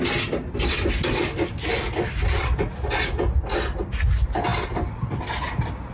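Hand ratchet wrench clicking in quick, repeated strokes as bumper bolts are tightened, easing off near the end.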